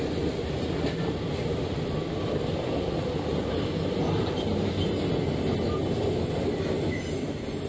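Freight train rolling past with a steady, unbroken rumble of wagons on the rails. A thin high-pitched squeal builds near the end.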